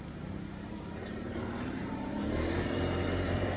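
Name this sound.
ATV engine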